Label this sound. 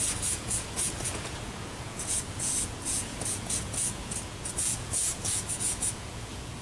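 charcoal drawing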